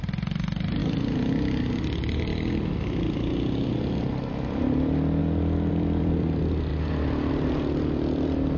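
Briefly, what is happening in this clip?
Small single-cylinder engines of a mini jeep and an ATV running along a dirt trail, the pitch shifting up and down with the throttle.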